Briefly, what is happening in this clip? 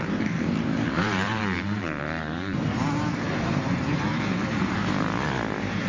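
Several motocross bikes racing on a dirt track, their engines revving up and down as they pass and go through the gears.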